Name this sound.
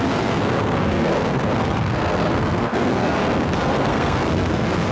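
wind noise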